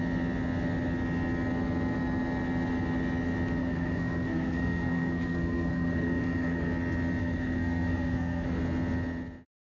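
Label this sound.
airplane cabin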